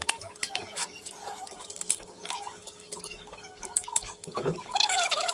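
Cooked crab shell being cracked and peeled apart by hand, with sharp snaps and crackles, mixed with wet chewing and sucking sounds of eating.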